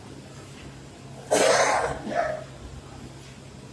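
A man coughs loudly once about halfway through, then makes a second, shorter and quieter cough.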